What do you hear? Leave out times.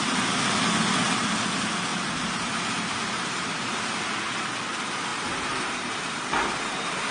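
Buckwheat hulling machine running steadily with grain passing through it: an even, dense mechanical noise.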